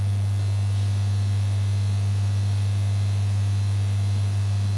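Steady electrical mains hum, a low tone with a weaker overtone above it, over faint hiss.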